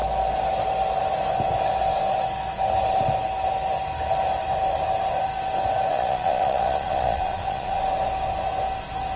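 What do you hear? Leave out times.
Hair dryer running steadily, a constant rush of air with a steady mid-pitched whine, heating a phone's back cover to soften its adhesive.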